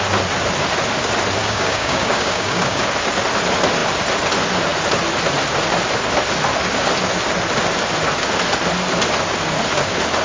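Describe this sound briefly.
Steady rain falling: a constant even hiss with frequent sharp ticks of single drops landing close by.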